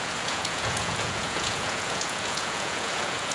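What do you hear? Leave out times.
Steady rain falling on puddled, gravelly ground: a constant hiss dotted with many small drop splashes and taps.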